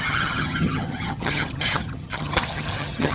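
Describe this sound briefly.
Wind buffeting the camera microphone in a low rumble, with water splashing several times as a hooked redfish thrashes at the surface beside the kayak.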